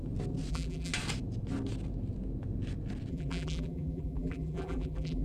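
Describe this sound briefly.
A sheet of A4 paper being folded and creased by hand: scattered short rustles and scrapes of paper.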